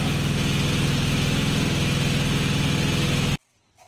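Small engine-driven water pump running steadily at constant speed, drawing water up through its suction hose; the sound cuts off suddenly near the end, leaving only faint clicks.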